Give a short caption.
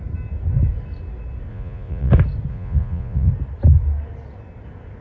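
Wind buffeting a handheld phone microphone: irregular low rumbling gusts.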